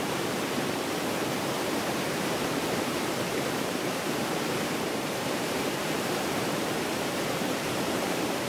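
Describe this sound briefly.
Whitewater of a waterfall rushing over rocks, a steady loud rush.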